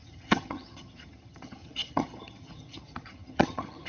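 Tennis groundstroke rally: two sharp racquet-on-ball hits close by, about three seconds apart, with fainter hits and ball bounces between them.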